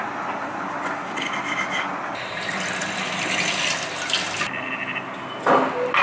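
Tap water running hard into a stainless-steel sink over a pan of cooked spaghetti being drained, stopping abruptly. Near the end come two loud sharp knocks as a glass jar of pasta sauce is handled.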